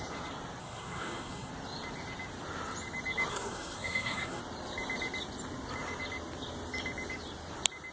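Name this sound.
beep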